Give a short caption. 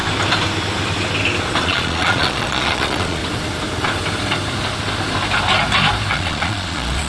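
Komatsu PC300 hydraulic excavator travelling on its steel crawler tracks.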